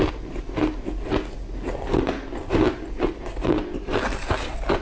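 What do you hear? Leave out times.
Big mouthfuls of soft crushed ice being bitten and chewed, close-miked: a dense run of quick, crackling crunches that goes on without a break.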